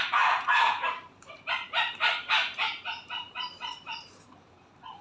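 A rapid series of loud animal calls, about four a second, with a brief break, then weakening and stopping near the end.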